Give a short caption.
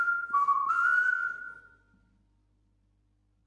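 A person whistling a short tune in two phrases: a brief one.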